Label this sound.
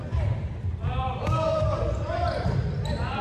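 volleyball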